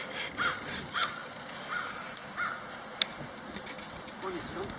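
Crows cawing, a run of short calls close together at first that thins out later, with one sharp click about three seconds in.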